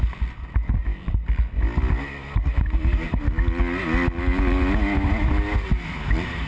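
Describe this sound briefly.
Dirt bike engine revving under load, its pitch climbing and dropping several times as it accelerates and backs off, heard from the rider's helmet camera with heavy wind buffeting on the microphone.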